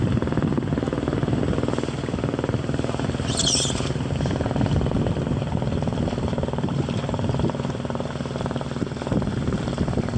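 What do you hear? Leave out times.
A motorboat engine running steadily, with wind on the microphone.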